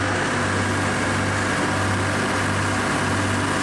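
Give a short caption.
Engine of a 1990 Bimini 29 sportfisherman running steadily underway, a continuous drone over the rush of water and wind, its pitch shifting slightly a few times.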